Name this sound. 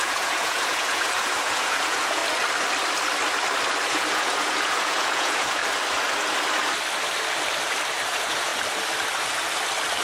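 stream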